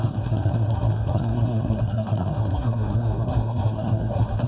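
Chevrolet Camaro Z28's LS1 V8 idling steadily, heard from beneath the car close to the exhaust pipe.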